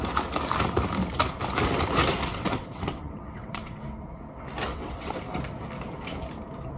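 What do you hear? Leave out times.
Paper taco wrapper crinkling and rustling as it is unfolded.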